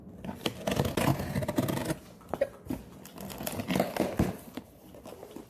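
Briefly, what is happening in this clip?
Packing tape being slit and torn off a cardboard shipping box, with the cardboard flaps crinkling and scraping as they are pulled open.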